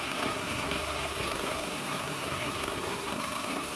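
Electric countertop blender running steadily, grinding chopped leeks and celery, then switched off abruptly at the very end.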